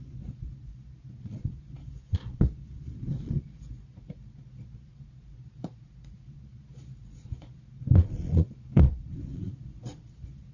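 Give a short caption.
Hand-embroidery stitching: needle and floss drawn through fabric stretched in an embroidery hoop, giving soft scratchy rustles and several sharp pops or taps.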